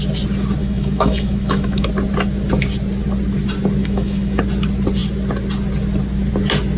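Silicone spatula scraping and tapping inside a stainless steel mixing bowl as chocolate cake batter is poured out. It gives faint, irregular ticks, a couple of them sharper, over a steady low hum.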